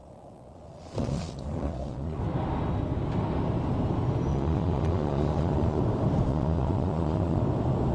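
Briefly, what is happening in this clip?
Cabin sound of a Nio ET7 electric car launching at full power from a standstill.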